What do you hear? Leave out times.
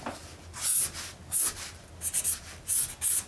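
Marker pen drawing on a paper sketch pad: short scratchy strokes.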